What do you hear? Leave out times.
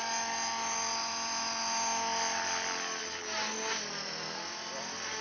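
Radio-controlled model helicopter spooling up.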